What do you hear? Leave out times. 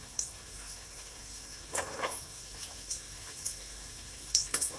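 Hot oil crackling and popping in scattered bursts as breaded egg fingers deep-fry in a kadai.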